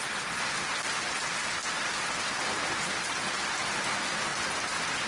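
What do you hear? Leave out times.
Heavy thunderstorm rain pouring down steadily on roofs, plants and pavement.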